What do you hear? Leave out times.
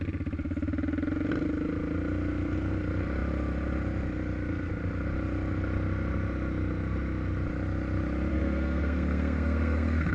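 Suzuki LT-Z400 quad's single-cylinder four-stroke engine running steadily under the rider.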